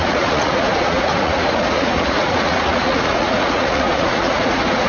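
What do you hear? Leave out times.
Steady rushing of a mountain stream, an even wash of water noise.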